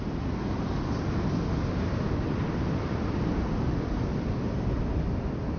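Steady low rumbling wind noise on the microphone, with no distinct events.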